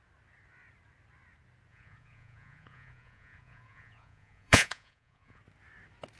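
A single loud gunshot about four and a half seconds in, taken at doves perched on an overhead wire, followed at once by a fainter crack. Small birds chirp steadily throughout.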